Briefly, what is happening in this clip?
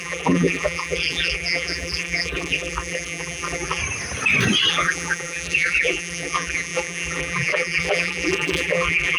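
A large flock of white broiler chickens clucking and chirping, with many short calls overlapping continuously.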